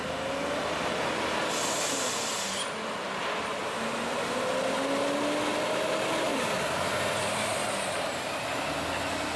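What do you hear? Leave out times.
Diesel engines of heavy-duty tow trucks pulling away and accelerating, the engine pitch climbing and dropping back with each gear shift.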